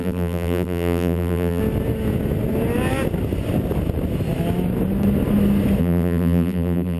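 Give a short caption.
Ski-Doo XP snowmobile's 600 SDI two-stroke twin engine running under way.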